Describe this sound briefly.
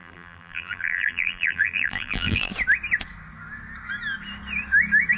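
Asian paradise flycatcher calling.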